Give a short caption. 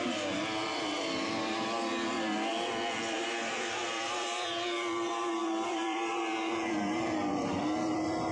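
Racing boats with 30 hp three-cylinder outboard motors running flat out, a loud, steady engine whine with several overlapping pitches that waver slightly.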